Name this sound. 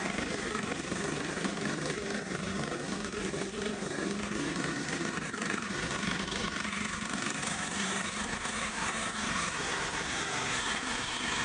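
water pump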